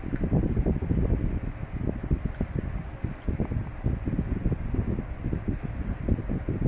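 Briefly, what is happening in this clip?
Loud, continuous low rumble of air buffeting the microphone, fluttering rapidly, such as a fan blowing across it.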